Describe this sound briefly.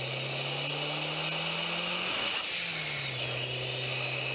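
Turbocharged 4G63T four-cylinder heard at the inlet of its big turbo, idling steadily.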